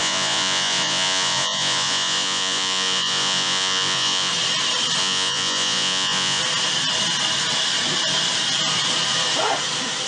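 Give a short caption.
Sawmill band saw running and ripping a bark-covered log slab lengthwise, a steady dense noise with a constant high-pitched whine over it.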